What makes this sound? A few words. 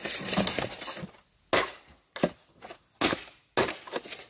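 bamboo chopping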